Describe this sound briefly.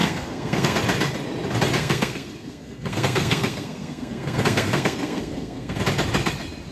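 Manifest freight train's cars rolling across a railroad diamond crossing.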